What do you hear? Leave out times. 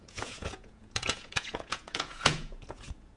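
Paper rustling and small plastic clicks as a CD booklet is pulled out of its jewel case and opened.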